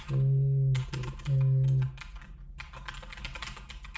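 Computer keyboard typing in quick, uneven clicks. In the first half there are two low, steady hums, each under a second long, and they are louder than the keys.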